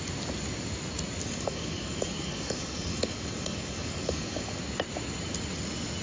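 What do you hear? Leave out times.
A hand-held stone pounding and grinding chillies and spices into a paste on a flat rock.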